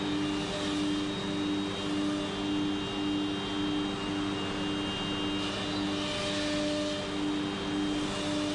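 HOMAG CENTATEQ CNC router's spindle running at 18,000 RPM with a ½-inch downshear bit, cutting blind dadoes: a steady machine drone with a mid tone pulsing slightly under twice a second and a higher whine above it. A hiss of cutting swells about five and a half to six and a half seconds in and again near the end.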